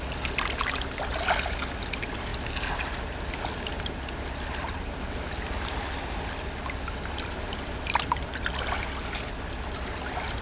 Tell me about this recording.
sitting on banks of the Mur close to the watermill